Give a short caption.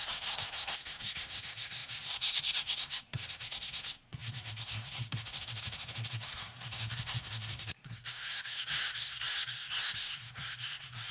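A stiff-bristle scrubbing brush scrubs plastic keyboard case parts in soapy water in a stainless steel tray, with rapid back-and-forth strokes.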